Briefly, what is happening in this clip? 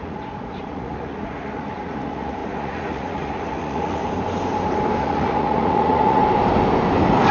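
Taiwan Railways Fu-Hsing passenger train, a locomotive hauling a string of coaches, approaching and passing close by on a bridge.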